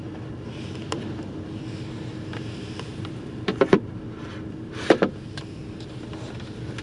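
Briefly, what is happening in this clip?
Steady drone of a car ferry under way, with a constant hum and rushing wind and sea noise.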